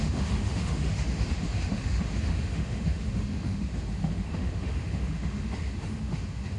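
Freight train flatcars rolling past over the rails: a steady heavy rumble of steel wheels on track, gradually getting a little quieter.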